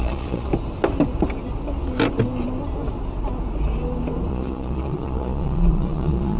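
Low, steady rumble of an idling car and passing city traffic heard from inside a stopped car. A few sharp clicks come between about a half and two seconds in.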